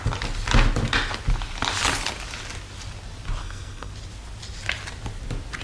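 Clear plastic 4x6 page protectors and their cellophane packaging crinkling and rustling as they are handled and sorted by hand: a cluster of crackles in the first couple of seconds, then a few scattered ones.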